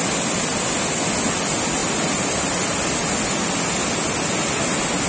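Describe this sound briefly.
Waterfall and rocky cascade rushing, a dense steady noise of falling water.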